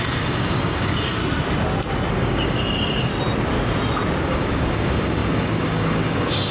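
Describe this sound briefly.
Steady street traffic noise, vehicles passing on the road.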